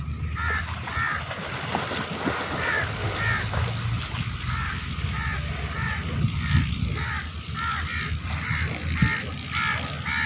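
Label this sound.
bird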